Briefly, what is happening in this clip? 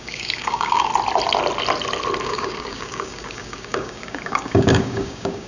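Brewed coffee pouring from a stainless French press into a ceramic mug.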